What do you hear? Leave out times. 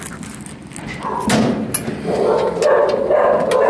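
Shelter dogs barking in short, repeated barks.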